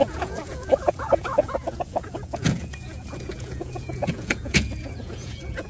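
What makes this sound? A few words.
chicken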